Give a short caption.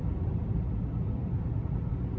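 A car driving at a steady pace: an even, low rumble of tyres on the road and the engine, holding the same level throughout with no distinct events.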